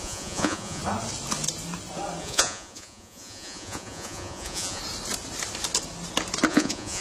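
Plastic clicks and knocks as a chrome-plated plastic hubcap is handled and pressed into a ride-on toy truck's wheel. There is one sharp snap about two and a half seconds in and a quick run of clicks near the end.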